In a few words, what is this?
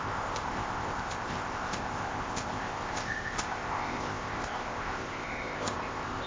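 ticking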